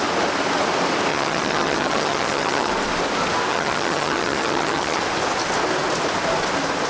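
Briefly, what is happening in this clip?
Steady rain falling on a surface, a loud, even hiss with no breaks.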